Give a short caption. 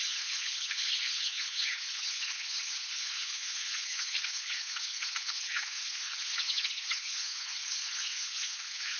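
Outdoor ambience of calling insects: a steady high hiss with many short chirps and clicks scattered through it.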